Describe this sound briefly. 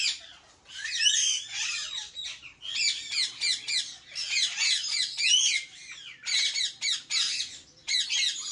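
Parrots squawking.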